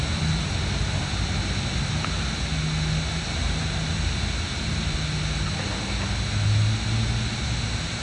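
Wind rumbling on the microphone, with two short sharp clicks, one right at the start and one near the end.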